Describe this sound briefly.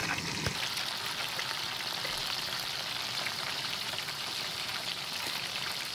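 Pieces of snakehead fish frying in hot oil in a pan: a steady, even sizzle with fine crackling throughout.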